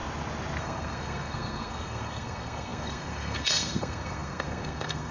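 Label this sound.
pliers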